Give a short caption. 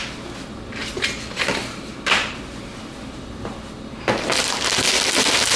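Plastic packaging crinkling as bedding is unpacked.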